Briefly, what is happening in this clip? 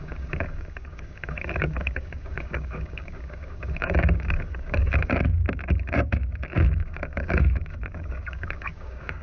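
Wind buffeting the camera microphone over the steady rush and splash of a NACRA 5.0 catamaran's hulls cutting through the water under sail, with frequent short splashes.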